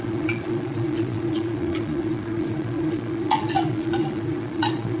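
A few light clinks of plates and serving spoons on the table during a meal, over a steady low hum.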